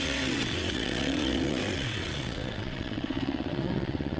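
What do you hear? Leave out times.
KTM EXC-F 250 four-stroke single-cylinder dirt bike engine heard up close from on the bike, revving up and falling back again and again as it is ridden over dirt climbs and drops.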